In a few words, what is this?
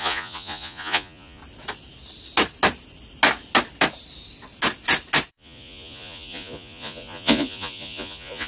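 bamboo strips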